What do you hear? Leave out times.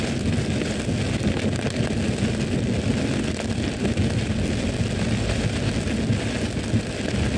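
Car driving in heavy rain, heard from inside the cabin: steady engine and road rumble under the hiss of rain and wet tyres.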